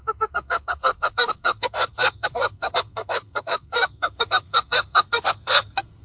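Chukar partridge giving its rapid chuk-chuk rally call, about five notes a second for some six seconds, growing louder and then stopping abruptly.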